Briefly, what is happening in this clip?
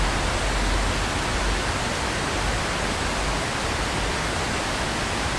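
Steady rushing of the Vésubie river through its narrow rocky gorge, an even roar of water with no distinct events.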